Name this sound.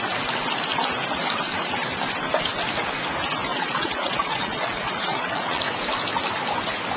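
creek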